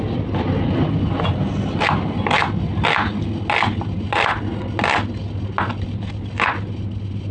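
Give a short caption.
Kitchen knife slicing an onion on a cutting board.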